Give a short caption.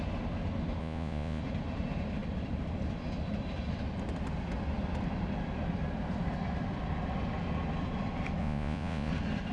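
Long freight train rolling past at steady speed: the continuous rumble of its cars' wheels on the rails, with an occasional click.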